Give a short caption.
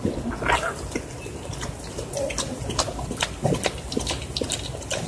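Mother dog licking and mouthing her newborn puppy: faint, irregular wet smacks and clicks.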